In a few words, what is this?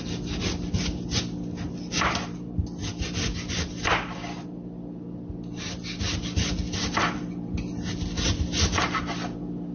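knife chopping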